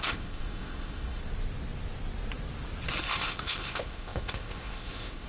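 A hearing aid battery card and small parts being handled on a wooden tabletop: a few scattered light clicks and taps, the sharpest about two-thirds of the way through.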